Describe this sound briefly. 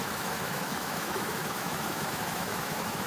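Steady rush of water running in a partly frozen, icicle-lined river.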